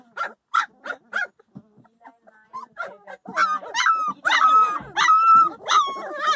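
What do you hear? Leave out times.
Young Weimaraner puppies whining and yipping with many short, high calls in bursts.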